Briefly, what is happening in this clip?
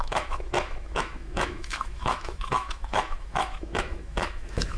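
Close-miked mouth sounds of someone chewing a mouthful of small black fish roe.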